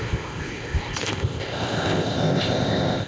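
A man snoring while dozing upright in a chair, one long low snore about one and a half to two and a half seconds in, over outdoor background noise. A sharp click about half a second in is the loudest moment.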